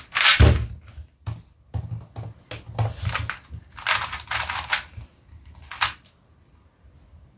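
A 2x2 speed cube being turned fast, its plastic layers clicking, with a sharp thump under half a second in as the solve ends. Then several short bursts of turning clicks as the cube is turned again, stopping about five and a half seconds in.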